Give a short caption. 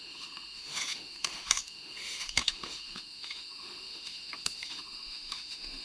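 Steady high drone of insects in the forest canopy, with scattered sharp clicks and knocks of bamboo and cord being handled against the tree trunk.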